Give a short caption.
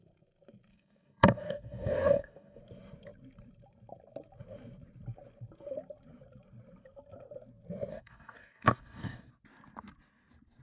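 Water sloshing and bubbling around an underwater camera.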